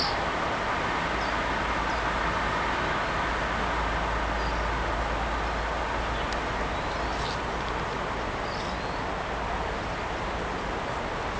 馬山三角堡, Jinsha Township - wind and the tree
Birds singing, wind and the tree
Zoom H2n MS +XY